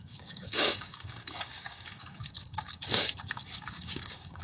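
A dog eating soft food from a paper plate: wet chewing and lip-smacking, with many small clicks. Two louder, noisier smacks come about a second in and about three seconds in.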